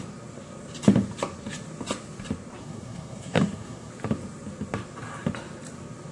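Eating by hand: a scattering of short, sharp clicks and smacks from chewing and from fingers picking rice and pancit off a plate.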